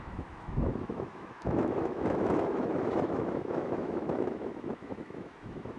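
Wind buffeting the microphone, with a strong gust starting suddenly about two seconds in that eases off after a few seconds.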